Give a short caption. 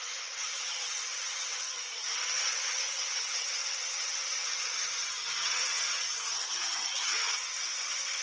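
Electric angle grinder with a yellow disc running continuously against a small metal silencer part, a steady motor whine over harsh grinding noise.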